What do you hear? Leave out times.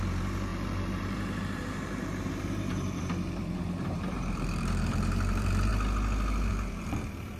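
Backhoe loader's diesel engine working under load. Its revs swell and drop back again and again.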